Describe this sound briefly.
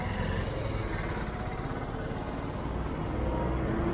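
Street traffic: motor vehicle engines running past on the road.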